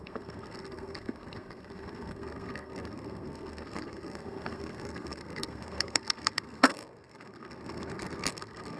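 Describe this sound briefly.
A bicycle rolling over a dirt and gravel road: tyres crunching and the bike rattling, with sharp knocks as it jolts over bumps.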